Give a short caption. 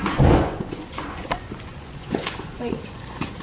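A lariat being swung and thrown on a concrete driveway.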